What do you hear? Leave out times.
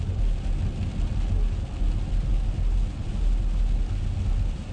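Car cabin noise while driving on a wet road in the rain: a steady low rumble with a hiss spread over it.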